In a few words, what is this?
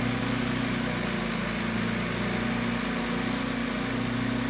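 bulldozer engine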